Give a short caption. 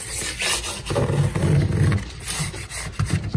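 A plastic smoothing card scraping and rubbing over peel-and-stick faux brick wallpaper, pressing it flat onto the wall, in a run of short, uneven strokes.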